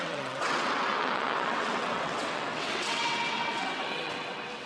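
Hockey match play in a sports hall: knocks and thuds of sticks and ball, with shouting from the players, and a sharp knock near the end.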